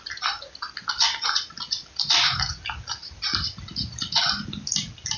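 A cat eating cooked mackerel in gravy from a plastic plate: quiet, irregular wet chewing clicks and smacks, several a second.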